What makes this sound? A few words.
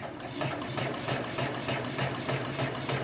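sewing machine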